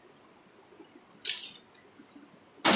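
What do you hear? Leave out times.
Metal wire rack stands of a convection microwave clinking and rattling against each other as they are handled.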